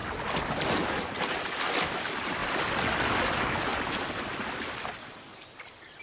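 Water splashing and sloshing as Asian elephants bathe and swim in a river, with many sharp splashes, dying down after about five seconds.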